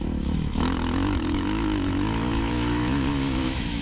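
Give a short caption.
Kawasaki KX450F single-cylinder four-stroke motocross engine at racing speed, revving up and down as the rider works the throttle and gears.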